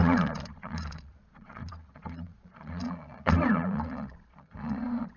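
Blackjack 42 RC boat's brushless electric motor revving in a string of short throttle bursts, its pitch rising and falling with each one, while the propeller churns and sprays water close to the boat-mounted camera.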